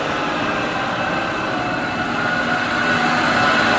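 A large forklift's engine running steadily as it drives and turns carrying a loaded crate, with a faint whine over the engine noise.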